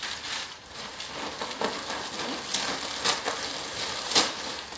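Plastic packaging bags rustling and crinkling as hands dig through a cardboard box, with a few sharper crackles, the loudest about four seconds in.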